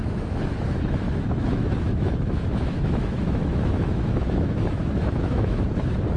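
Steady wind noise on the microphone over the low, even rumble of a car driving along.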